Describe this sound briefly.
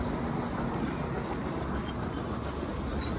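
Dump truck's diesel engine running as the raised bed tips, with a load of dirt and rocks sliding out and rumbling onto the pile.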